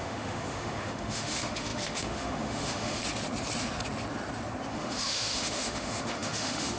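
A paper banknote being handled and flipped over in the hand, with light crinkling clicks and a louder brief rustle about five seconds in, over a steady low background hum.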